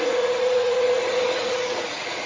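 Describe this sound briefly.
Upright vacuum cleaner running steadily.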